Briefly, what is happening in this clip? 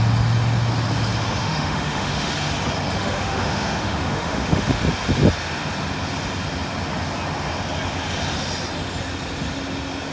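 Caterpillar tracked excavators' diesel engines running steadily.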